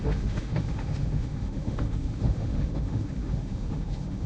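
Car driving over a gravel campground track, heard from inside the cabin: a steady low rumble of engine and tyres, with a few faint clicks and rattles.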